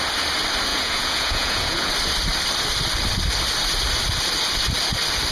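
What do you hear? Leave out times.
Canyon stream's cascade rushing steadily, a constant even hiss of falling water.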